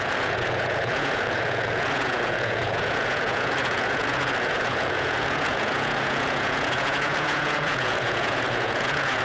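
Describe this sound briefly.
Two engines of a dual-rear-engine vintage racing kart heard on board, running hard under racing throttle. The note shifts up and down through the corners and is very loud close to the microphone.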